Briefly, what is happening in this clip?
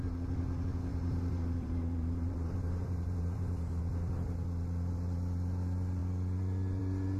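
2008 Kawasaki Z1000's inline-four engine under way, with its pitch climbing and falling as the bike speeds up and slows.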